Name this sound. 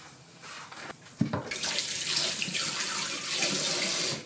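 kitchen tap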